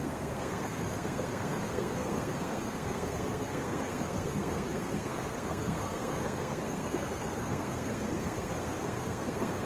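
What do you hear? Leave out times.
Mountain stream swollen after heavy rain, fast-flowing water in a steady, unbroken roar.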